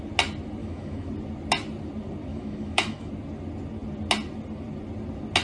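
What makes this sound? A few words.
metronome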